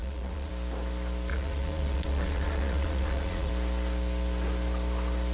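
A steady low electrical hum with a buzzy row of overtones, mains hum in the sound system, with a couple of faint ticks about two seconds in.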